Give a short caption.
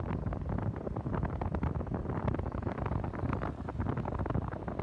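Wind buffeting the microphone: a loud, steady rumble broken by frequent crackles.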